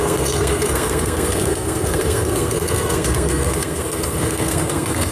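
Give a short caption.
CO2 MIG welding arc burning steadily on a vertical-up (3G) joint: an even, dense crackling buzz with a steady hum underneath.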